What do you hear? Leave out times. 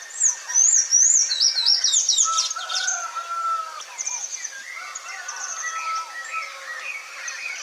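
Several songbirds calling and chirping at once, a busy mix of short high whistled notes.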